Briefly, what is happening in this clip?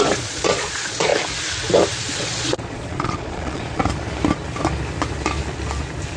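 Metal spatula scraping and knocking against a wok as food stir-fries in sizzling oil.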